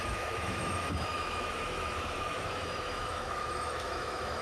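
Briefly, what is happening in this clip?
MooSoo M24 cordless stick vacuum running on its turbo setting: a steady high motor whine over rushing air.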